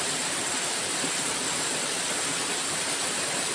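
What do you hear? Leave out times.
Steady rushing noise of flowing river water, unchanging throughout, with a constant high hiss on top.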